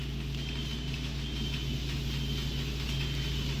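Steady low electrical hum with a faint even hiss and a faint high thin tone: background noise of the recording, with no other sound.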